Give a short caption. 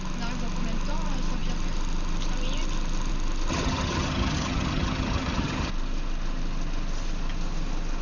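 Irisbus Citelis Line city bus diesel engine heard from inside the cabin, running steadily under way.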